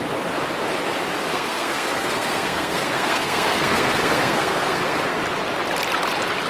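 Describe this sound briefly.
Silence.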